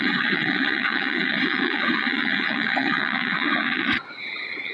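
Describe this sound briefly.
A small rocky mountain creek, running with snowmelt, flowing and splashing over stones in a steady rush of water.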